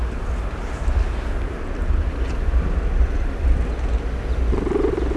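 A very large long-haired cat making a low, trembling sound of contentment, with a short wavering call about four and a half seconds in.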